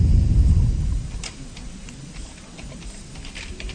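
A few scattered keystrokes on a computer keyboard as a short name is typed in. They follow a low rumble in the first second, the loudest sound here.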